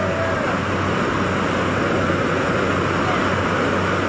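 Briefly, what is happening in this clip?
Jump plane's engine and propeller at full power on the takeoff run and climb, heard from inside the cabin.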